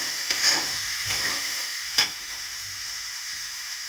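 Tomato and spice masala sizzling in hot oil in a kadhai while it is fried, stirred with a steel spatula that scrapes through it a few times and gives one sharp clack against the pan about two seconds in. After that the steady sizzle carries on alone.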